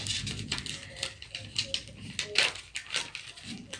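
Paper pages of a handmade junk journal being turned by hand: a run of short rustles and flicks, loudest about two and a half to three seconds in.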